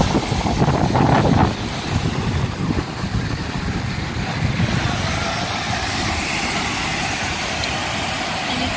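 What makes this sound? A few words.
wind and surf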